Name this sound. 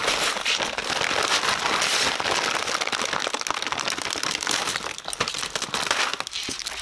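plastic bag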